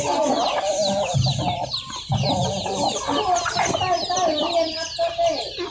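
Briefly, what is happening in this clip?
A flock of domestic hens and roosters clucking continuously as they peck at a bundle of young rice seedlings, with the thin high peeping of chicks over the clucks.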